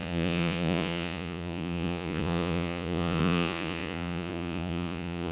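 Two-stroke chainsaw cutting a tree branch, its engine revving up and dropping back again and again. At times a second saw seems to run at a different speed.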